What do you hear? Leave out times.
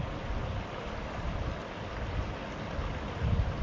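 Floodwater rushing steadily over a small dam and down a creek.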